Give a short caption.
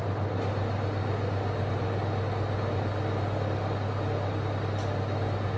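Steady low electrical hum with an even hiss over it, like a running kitchen appliance.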